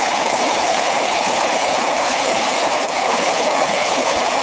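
Shallow river running over a stony riffle: a steady, even rush of water.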